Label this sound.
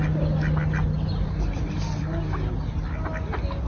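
duck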